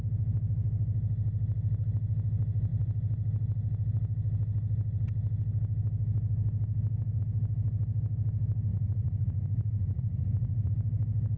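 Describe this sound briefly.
Engine of an Independent Shipwrights IS25 pocket trawler running steadily under way at low speed: a loud, even, low hum that does not change.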